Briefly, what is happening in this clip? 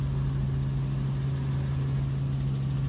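Helicopter engine and rotor noise heard from inside the cabin in flight: a loud, unchanging mechanical hum with a strong low tone.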